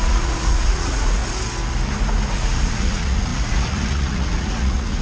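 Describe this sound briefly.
Suzuki 4x4's engine running under load while the vehicle drives through mud and slush, its tone rising and falling a little with the revs, over a steady rush of tyre and road noise.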